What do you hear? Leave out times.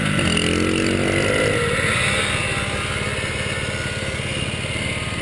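Small motor scooter engine revving up as it pulls away.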